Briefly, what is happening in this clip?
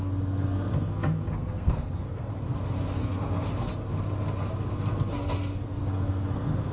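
Tracked hydraulic excavator's diesel engine running steadily as its bucket breaks down a concrete block wall, with repeated sharp cracks and knocks of breaking concrete and falling rubble.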